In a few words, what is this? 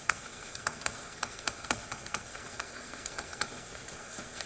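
stylus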